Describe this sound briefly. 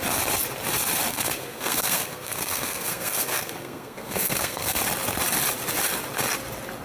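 Bubble wrap handled and unwrapped by hand: irregular crinkling and rustling of plastic.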